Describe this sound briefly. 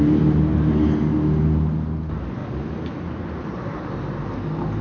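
Street ambience of people talking in the background and road traffic.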